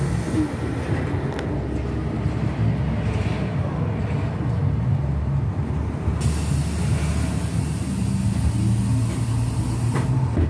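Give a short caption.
Inside a trolleybus as it pulls away from a stop and drives on: steady rumble of the running vehicle with faint humming tones from its electric drive.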